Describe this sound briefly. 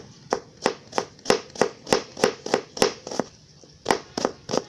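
Kitchen knife slicing ginger root into thin strips on a cutting board.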